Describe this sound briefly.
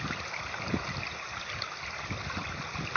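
Light wind on the microphone, with small river waves lapping on a rocky shore.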